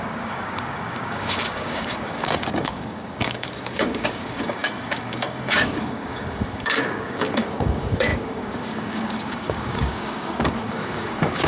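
Scattered sharp clicks, knocks and light metallic rattles of hands working at a rooftop package unit's open panels and fused electrical disconnect, over a steady low hiss.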